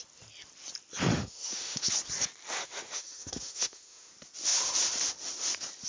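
Irregular rustling, handling clicks and breathy noises close to the microphone as the camera is moved about among bedding.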